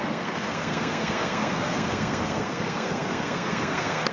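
Steady rushing noise of wind and waves, with one brief click about four seconds in.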